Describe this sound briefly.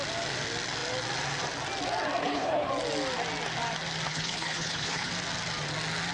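Several demolition derby cars' engines running and revving together in a steady, noisy din, with crowd voices calling out over it.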